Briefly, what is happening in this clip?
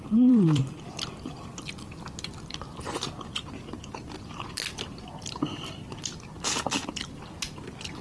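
Close-miked eating: wet chewing and lip-smacking with many sharp clicks and crackles as crab meat is picked from the shell and a shrimp is peeled.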